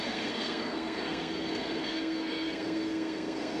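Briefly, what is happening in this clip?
Jet engines of a departing Boeing 767-300F cargo plane, a dense steady noise with a low hum and a high whine.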